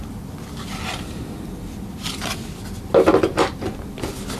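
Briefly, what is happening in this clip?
Small handling noises as a plastic strut is worked against a model plane's foam wing: light rubbing and scraping.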